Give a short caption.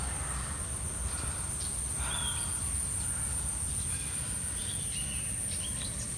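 Rural outdoor ambience with a steady low rumble, typical of wind on the microphone.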